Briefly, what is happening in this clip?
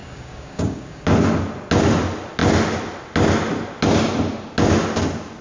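Hammer blows on a wooden block held against a car door's steel skin, used to knock up a dip along the door edge.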